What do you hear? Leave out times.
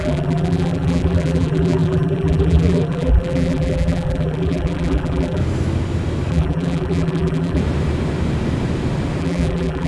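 Inside a moving city bus: a steady engine and road rumble.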